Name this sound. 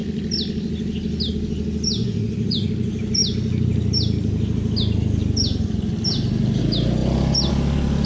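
bird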